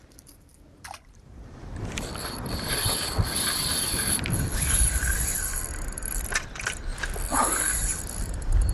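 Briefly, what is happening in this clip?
Daiwa 24 Certate spinning reel being cranked on a retrieve, a steady mechanical gear whirr, after a few light clicks as the lure and line are handled.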